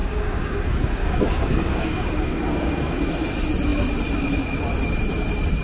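Subway train running, a loud steady rumble.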